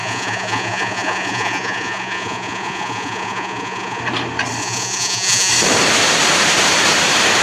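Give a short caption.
The diesel engine of a truck-mounted borewell drilling rig runs with a steady hum.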